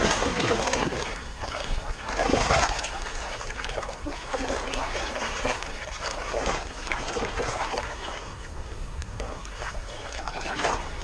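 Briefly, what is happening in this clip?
Water splashing and sloshing as an English Setter swims and wades through a creek, close to a camera strapped on its back, in an uneven run of small splashes.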